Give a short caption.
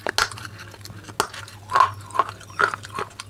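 Biting and chewing pieces of baked clay pot.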